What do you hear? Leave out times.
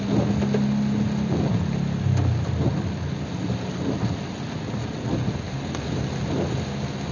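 Heavy rain drumming on a car's roof and windshield, heard from inside the cabin as a steady wash of noise with many small knocks.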